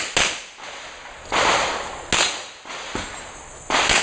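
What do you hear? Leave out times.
Pistol shots fired in a long string, often as quick pairs.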